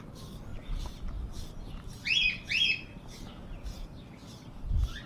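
Grooming brush scraping through a dog's thick coat in short strokes, with two short, high, falling bird chirps about two and two and a half seconds in.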